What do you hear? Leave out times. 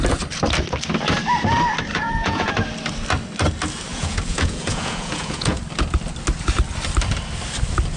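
Irregular knocks and clicks over a steady low rumble, aboard a small wooden outrigger boat with a bamboo frame under way on a lake.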